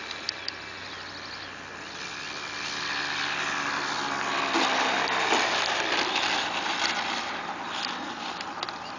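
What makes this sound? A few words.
model airplane engine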